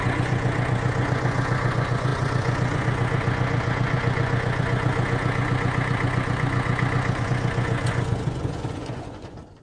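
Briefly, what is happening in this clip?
Latil Saviem TL22's diesel engine running steadily.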